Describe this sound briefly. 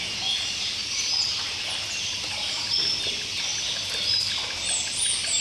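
Nature soundscape of animal calls: a dense, continuous chorus of high chirps and trills.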